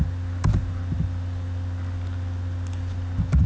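Keystrokes on a computer keyboard: a few scattered taps in two short runs with a pause between, the loudest about half a second in. A steady low hum runs underneath.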